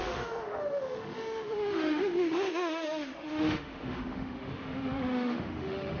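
Formula One car engines on track, their pitch falling and rising as the cars pass and change gear, with a brief louder burst about three and a half seconds in.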